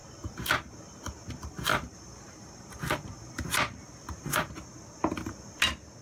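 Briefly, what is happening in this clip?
Chinese cleaver dicing carrot on a wooden chopping board.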